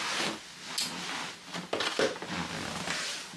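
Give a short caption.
Foam takeout clamshell being shut and handled, with scattered knocks and clicks of it being moved and set down.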